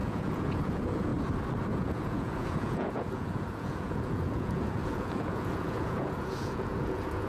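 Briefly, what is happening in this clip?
Steady rush of wind and tyre-on-asphalt noise from a road bicycle riding at about 30 km/h, heard from the rider's position.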